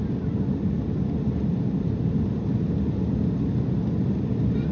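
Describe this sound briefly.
Steady low rumble of an Airbus A330-203 jet airliner in operation: engine and airflow noise, even in level throughout.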